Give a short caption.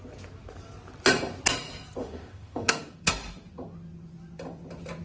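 Hammer knocking a small hand-held peg against the metal pipe frame of a charpai, about seven short sharp knocks, mostly in quick pairs with pauses between.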